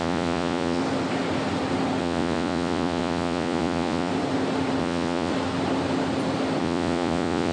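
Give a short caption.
International Baler TR12-T100 two-ram baler running while baling corrugated cardboard.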